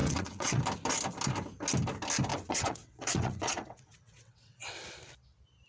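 Ratchet wrench with a 12 mm socket clicking in a quick run of sharp clicks, about four to five a second, as it loosens a nut on the hybrid battery pack's mounting rail. A short rasp follows about a second later.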